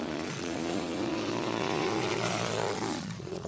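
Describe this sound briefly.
Motocross bike engine revving hard, its pitch climbing and dropping again and again as the bike accelerates and backs off around the track.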